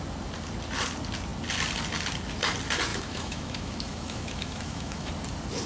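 Handling noises while rice is fetched and served: a few short rustles and crackles, the loudest about two and a half seconds in, and a sharp click near the end, over a steady low background hum.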